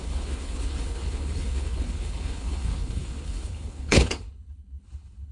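Wind buffeting the microphone with a low rumble underneath. About three and a half seconds in, the cabin's balcony door shuts with one loud thud, and the wind hiss cuts off at once, leaving only a low steady rumble.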